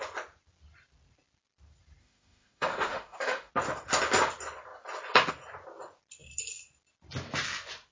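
Hard plastic K'nex pieces clattering and clicking as they are handled and fitted together, in short bursts with pauses between.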